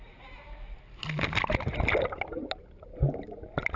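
A toddler jumping into a swimming pool: a splash about a second in, then water sloshing and gurgling close to the microphone, with a shorter splash near the end.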